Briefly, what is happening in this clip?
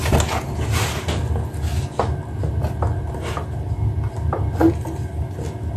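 A pen scratching on corrugated cardboard in short strokes as lines are drawn along a steel ruler.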